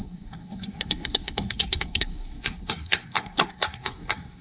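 Fishing reel's drag clicking as a hooked snapper pulls line off: a run of sharp clicks, about eight a second at first, then louder and slower at about four a second in the second half. The drag is set too loose, letting the fish take line toward the rocks.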